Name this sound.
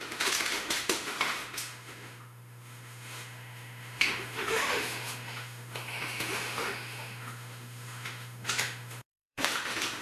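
mylar bag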